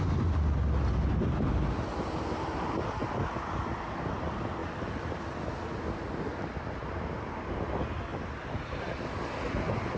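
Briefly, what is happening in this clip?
Street traffic and wind over the microphone heard while riding an electric kick scooter along a city street.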